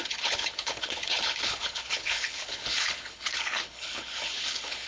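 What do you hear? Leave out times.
Cardboard shipping box being opened by hand, its flaps pulled apart and scraping against each other.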